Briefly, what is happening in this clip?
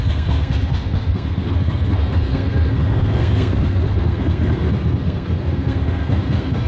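Freight train of covered grain hopper cars rolling past: a steady rumble of steel wheels on rail with rapid, continuous clicking as wheelsets pass over the track, and a steady low hum underneath.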